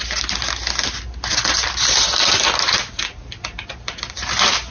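Thin Bible pages being leafed through: an irregular run of crisp papery flicks and rustles, loudest midway, with one sharp flick near the end.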